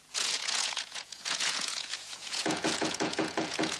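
Newspaper and paper bags crumpling and rustling as they are handled, in quick irregular bursts. About two and a half seconds in, a fast, evenly repeated pulsing tone joins it.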